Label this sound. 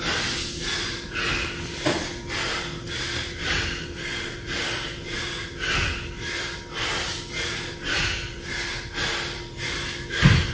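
breathing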